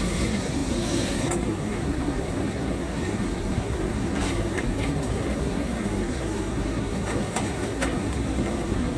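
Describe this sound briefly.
Steady low machine hum with a few short, sharp metallic clinks of a wrench working the flange bolts on a diffusion pump body.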